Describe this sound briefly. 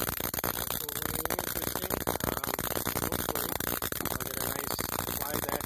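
High-voltage arc at the output wire of a Cockcroft-Walton voltage multiplier driven by a neon sign transformer, buzzing and crackling steadily.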